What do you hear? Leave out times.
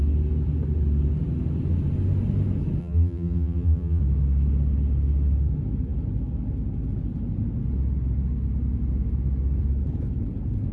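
Scania Irizar Intercentury bus in motion, heard from inside the passenger cabin: a steady deep engine and road rumble that swells and eases with the throttle. A few short high hisses come through.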